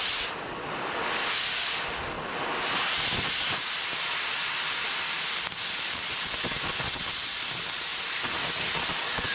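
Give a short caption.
Oxy-fuel cutting torch flame hissing steadily as it preheats a cast steel part before a cut.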